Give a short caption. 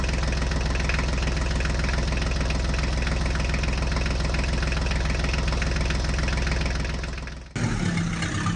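Tractor engine sound running with an even low pulsing.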